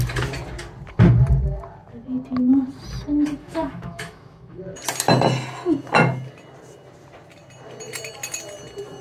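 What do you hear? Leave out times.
A pizza-cutter wheel rolling through a baked pizza's crust in a metal baking tray.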